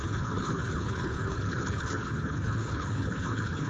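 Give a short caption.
David Brown 880 tractor converted to electric drive, running along with its PTO-driven slasher mower spinning and cutting grass: a steady, loud mechanical hum.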